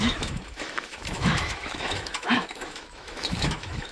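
A sled dog barking four times, about once a second, over a steady rattle.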